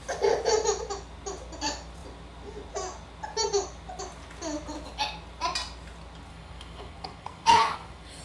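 A young child laughing in repeated short bursts, breaking into louder, high-pitched squeals of laughter near the end.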